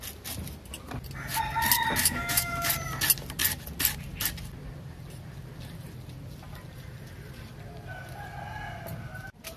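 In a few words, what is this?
chicken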